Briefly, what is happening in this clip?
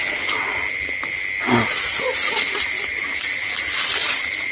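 Footsteps and bodies brushing through grass and dry brush, making irregular rustling with a few light knocks, over a steady high insect tone.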